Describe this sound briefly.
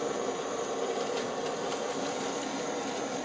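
Butane culinary torch burning with a steady hiss as its flame sears a chicken breast.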